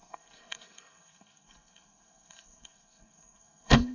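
A steady high insect chirring while the bow is held at full draw, then about four seconds in the Grozer Assyrian biocomposite recurve horse bow is loosed: a sharp snap of the bowstring followed by a short low hum as the string vibrates.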